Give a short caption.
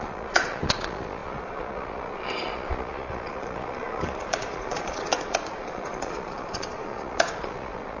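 Laptop keyboard being typed on: scattered, irregular keystroke clicks over a steady room hiss.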